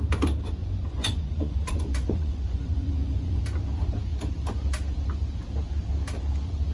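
Scattered light clicks and knocks of a ceiling fan's metal canopy housing being handled and pushed up against its ceiling mounting bracket, over a steady low rumble.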